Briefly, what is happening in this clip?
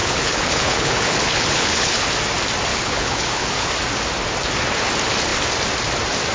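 Steady rain falling during a thunderstorm.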